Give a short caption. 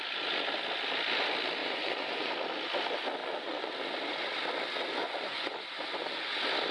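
Engines of several vintage Ford farm tractors running steadily as they drive past one after another in a procession.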